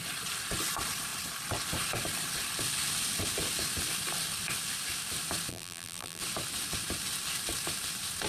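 Rice stir-fried in hot oil in a metal wok: a steady sizzle with frequent irregular clacks and scrapes of a wooden spatula against the pan as the rice is broken up and tossed.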